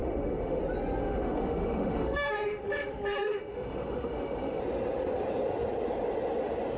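The Indian Pacific passenger train running through close by: the heavy rumble of its diesel locomotives, which sound a multi-tone horn in three short blasts about two seconds in, then the steady rolling noise of the stainless-steel carriages going past.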